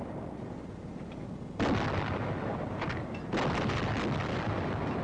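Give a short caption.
90mm anti-aircraft guns firing.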